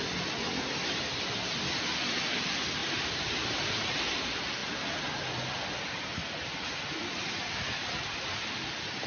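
Steady loud hiss of heavy rain mixed with car tyres swishing past on a wet road.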